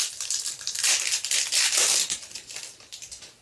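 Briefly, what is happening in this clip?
Wrapper of a Score hockey card pack crinkling as it is torn open and handled.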